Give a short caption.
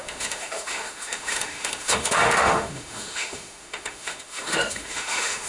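Wooden formwork planks scraping and knocking as they are shifted into place by hand.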